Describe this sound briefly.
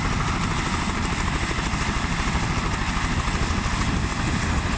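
Bell 206L-1 LongRanger helicopter running on the ground with its two-blade main rotor turning: a steady turbine whine over a fast rotor beat.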